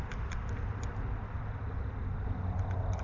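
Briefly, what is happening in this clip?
Steady low rumble with faint, scattered small clicks.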